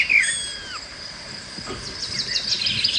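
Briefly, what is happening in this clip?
Small birds chirping all through, over a steady high insect hum.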